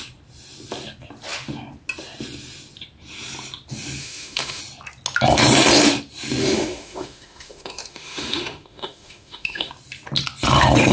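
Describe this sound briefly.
A metal spoon scraping and clinking against a dish during a meal.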